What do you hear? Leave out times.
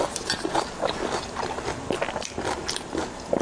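Close-miked eating of fried vegetables: crunchy bites and chewing, heard as a quick, irregular run of crisp crunches and clicks.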